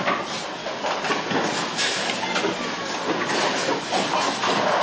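Bowling alley din: balls rumbling down the lanes and pins clattering, with many knocks and faint voices.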